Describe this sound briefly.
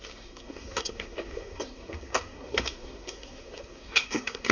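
Close-up eating sounds of a man chewing and biting into fish curry eaten by hand: many irregular short smacks and clicks of the mouth, with an occasional crunch.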